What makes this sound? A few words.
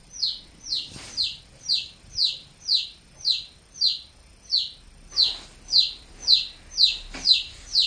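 chick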